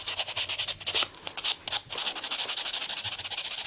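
Fine-grit sandpaper rubbed by hand over a cured epoxy-sculpt patch on a plastic toy pony's foot, in quick short back-and-forth strokes of high hiss with two brief pauses in the first half. The patch is being smoothed level with the original body.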